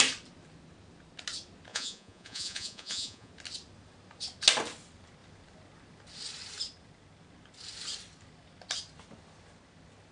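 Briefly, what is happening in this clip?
Small remote-controlled rubber-band-shooting robot at work on a tiled floor: short spells of motor whirring, with many sharp mechanical clicks and a handful of louder single snaps as rubber bands are fired.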